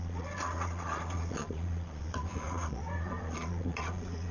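Metal spatula scraping and clicking against an aluminium karai while thick, jam-like mango pudding is stirred. A steady low hum sits underneath.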